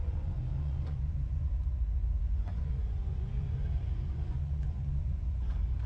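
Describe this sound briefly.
1976 Chevrolet Corvette's 350 V8 idling steadily, a deep rumble heard from inside the cabin, with a few light clicks now and then.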